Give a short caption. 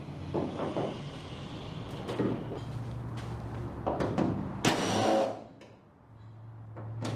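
Cordless drill-driver run in several short bursts, driving screws along the edge of a fiberglass reverse scoop into a car bonnet.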